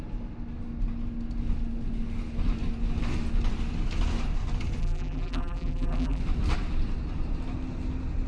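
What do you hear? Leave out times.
Inside a moving Alexander Dennis Enviro400 double-decker bus on a Dennis Trident chassis: the diesel engine and transmission running with a steady drone under a low road rumble, with short rattles from the cabin.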